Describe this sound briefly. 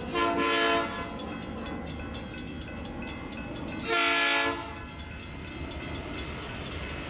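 Union Pacific freight train approaching: the locomotive's horn sounds a chord in six blasts, the fifth the longest and the last one short.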